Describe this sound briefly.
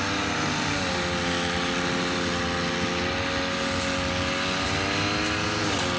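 Backpack-mounted two-stroke brush cutter running while cutting grass.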